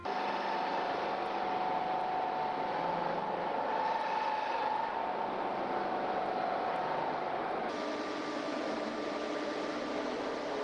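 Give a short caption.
Automatic polishing machine's buffing wheels running against a bent metal tube: a steady rushing rub with a machine whine.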